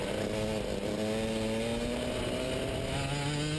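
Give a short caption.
Onboard sound of a DD2 shifter kart's 125 cc two-stroke engine running hard through a lap, its note rising on the straights and falling into the corners, with several abrupt steps in pitch.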